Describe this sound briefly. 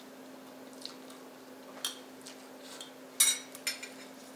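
People slurping noodles off forks, with cutlery against bowls and plates, in a few short bursts.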